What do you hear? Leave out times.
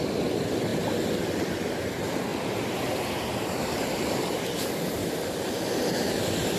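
Sea surf washing and breaking over rocks.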